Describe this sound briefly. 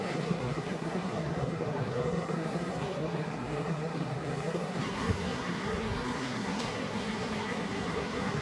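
Vehicle engines and wash-rack machinery running steadily, with a low, even drone.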